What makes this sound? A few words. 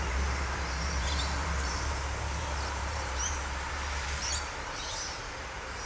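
bird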